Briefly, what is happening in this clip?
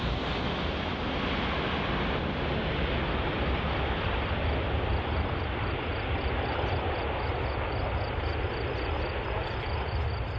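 Jet engines of an easyJet Airbus A320-family airliner on its takeoff roll: a loud, even roar that slowly fades as the aircraft moves away down the runway.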